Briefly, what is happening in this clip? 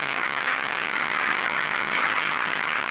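Concert audience applauding.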